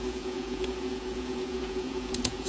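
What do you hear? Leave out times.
Scattered light clicks and rustles of hands handling paper and plastic bendy straws, over a steady background hum.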